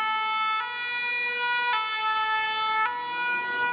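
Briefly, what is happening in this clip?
Fire engines' engines running and growing louder.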